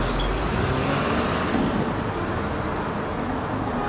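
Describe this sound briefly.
Diesel engines of heavy trucks running as they roll past slowly one after another, with steady road noise.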